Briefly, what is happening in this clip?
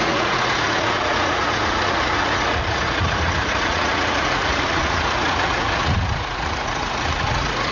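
Diesel engine of a tractor-loader running steadily.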